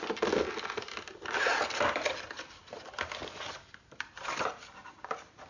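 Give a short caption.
Packaging being handled as a gear lever is unpacked: a cardboard box and a clear plastic case rustling and crinkling in irregular bursts.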